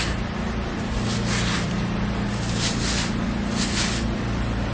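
Soft swishes of a comb drawn through damp hair, about five strokes roughly a second apart, over a steady low hum.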